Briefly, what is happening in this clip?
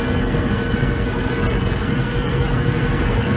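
Cabin noise in a Boeing 737-700 descending to land: a steady rush of airflow and CFM56-7B turbofan engines, with a steady whine.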